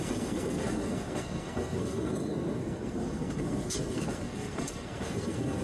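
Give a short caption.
Amtrak Superliner bilevel passenger cars rolling past close by as the train pulls out, a steady rumble of wheels on rail with clicks over the joints.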